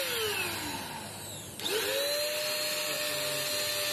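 Handheld electric paint spray gun's motor winding down after being switched off, then switched on again about two seconds in with a quick rising whine. It runs at a steady high whine and starts to fall again as it is cut off at the end.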